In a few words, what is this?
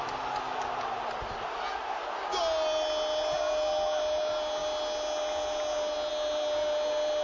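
commentator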